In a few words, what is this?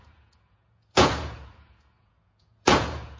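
pistol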